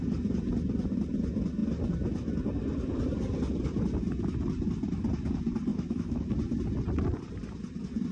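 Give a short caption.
Class S13 train running at speed: a steady low rumble of wheels on rail, with the rapid repeated pounding of a flat wheel, the mark of a flat spot worn onto the wheel tread.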